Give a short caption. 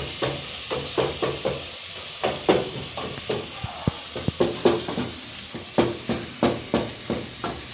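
Onions, ginger and tomatoes sizzling in a metal pot while a wooden spoon stirs them, knocking against the pot in many short irregular clacks over a steady frying hiss.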